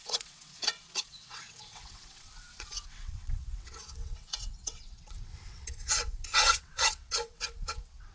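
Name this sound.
frying pan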